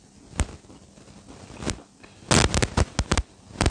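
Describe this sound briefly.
Close-miked biting and chewing of hard white chalk: crisp cracks and crunches, coming in irregular clusters with short pauses between bites.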